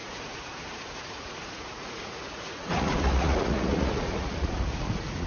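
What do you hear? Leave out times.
Heavy tropical-storm rain pouring steadily onto flooded ground.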